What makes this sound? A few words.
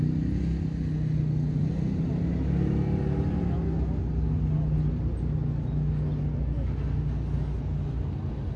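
vehicle engine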